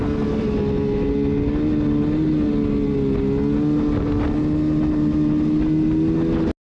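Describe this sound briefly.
Kawasaki 750 two-stroke jet-drive engine running steadily at speed, pushing a jon boat, with water rushing along the hull.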